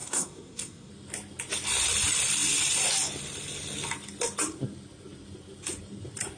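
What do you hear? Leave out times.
Brother 814-2 industrial buttonhole sewing machine running its buttonhole cycles.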